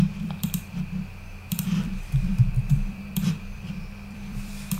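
A few sharp, isolated clicks from a computer mouse or keyboard, spread out over a steady low background hum.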